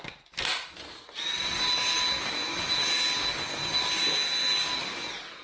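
A few handling clicks and knocks, then a Dyson V7 Motorhead cordless vacuum cleaner switches on about a second in and runs with a steady high whine. The motor stops a little after four and a half seconds in and winds down.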